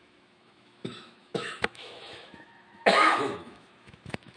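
A person coughs, the loudest sound coming about three seconds in after a couple of smaller bursts. A few short, sharp knocks or clinks are heard around it.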